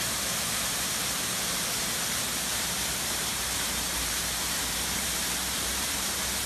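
Small waterfall pouring onto rocks and a shallow stream running over stones: a steady, unbroken rush of water.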